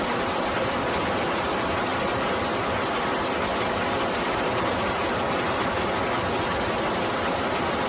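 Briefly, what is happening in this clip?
Rocket engine firing on a test stand: a loud, steady rushing noise of the exhaust plume, holding an even level without a break.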